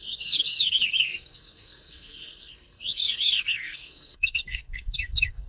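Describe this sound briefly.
Recorded bird songs in sequence. First a veery sings descending, spiralling phrases.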